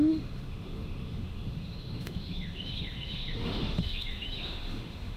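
Birds chirping: a quick run of short, high, falling chirps starting a little before halfway and lasting a couple of seconds, over a quiet background with a brief soft rustle near the chirps.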